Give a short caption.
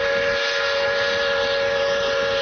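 Pere Marquette 1225, a 2-8-4 steam locomotive, blowing its steam whistle for a road crossing: a long blast of several notes sounding together that sags in pitch, two short toots.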